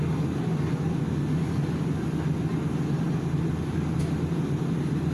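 Steady low hum inside a Nankai Koya Line electric train standing at a station, its onboard equipment running while the car is stopped.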